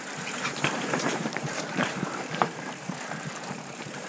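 Mountain bike rolling over sandstone slickrock: a steady rush of tyres and air, with the bike clattering sharply over bumps several times.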